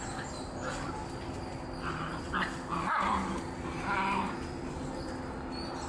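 Puppies play-fighting, giving a few short barks and yelps between about two and four and a half seconds in, the loudest about three seconds in.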